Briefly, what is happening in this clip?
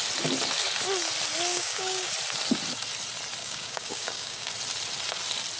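Trout fillets frying in butter in a skillet: a steady sizzling hiss, with a few sharp pops.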